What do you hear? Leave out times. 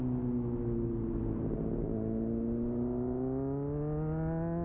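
Honda CBR600RR inline-four through a slip-on exhaust, heard from the rider's helmet while riding. The engine note falls slowly for most of the stretch.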